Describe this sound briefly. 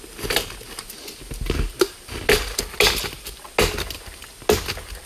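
Hatchet chopping into a dead spruce or pine pole.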